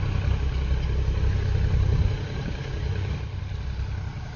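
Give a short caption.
Farm tractor diesel engines running steadily in the field, with a heavy low rumble.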